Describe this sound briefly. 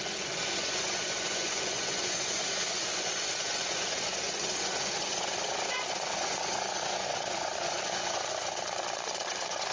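Helicopter turbine engine and rotor running loud and steady at close range.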